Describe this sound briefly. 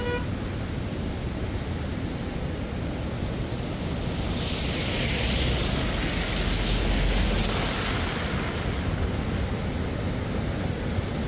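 An SUV drives past on a wet road.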